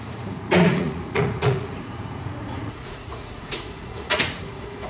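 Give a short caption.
Wooden knocks and clunks of furniture being put together and moved.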